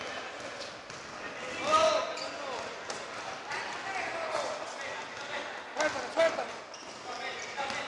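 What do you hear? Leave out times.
Basketball game in a large sports hall: a ball bouncing on the court floor amid players' shouts and calls.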